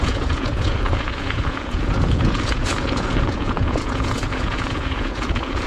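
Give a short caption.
Enduro mountain bike ridden fast down rough singletrack: wind rumbling on the on-board camera's microphone, with a continuous clatter of tyres, chain and suspension knocking over rocks.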